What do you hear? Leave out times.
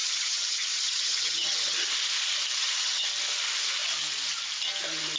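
Chopped onion frying in hot oil in a wok: a loud, steady sizzle that slowly dies down as the onion gives up its water.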